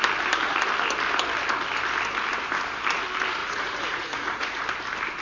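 Congregation applauding, a dense patter of claps that thins out and fades over the last couple of seconds.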